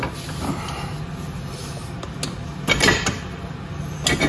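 Stock exhaust of a Venom x22R motorcycle knocking and rattling against the bike as it is worked into place to line up with the manifold. One sharp knock about two and a half seconds in stands out over a steady low hum.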